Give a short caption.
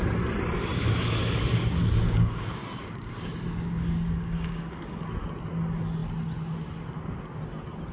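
Custom radio-controlled car driving and drifting on sand: a low steady motor hum that comes and goes with the throttle over the scrabbling noise of its wheels in the sand.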